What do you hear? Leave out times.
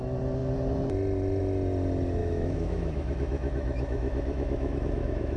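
Sport motorcycle engine running under way, its pitch shifting.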